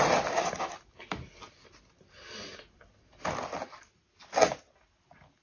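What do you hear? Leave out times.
Cardboard pizza box rustling and scraping as a pizza slice is pulled free and lifted.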